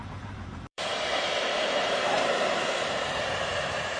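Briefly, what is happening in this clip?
Gas cutting torch burning through a thick steel roll, making a loud, steady hiss with a few crackles.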